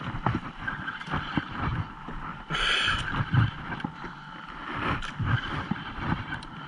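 Water and wind sounds around a small boat at sea, with scattered clicks and knocks from a Penn spinning reel and rod being handled, and one short louder splash-like rush about two and a half seconds in.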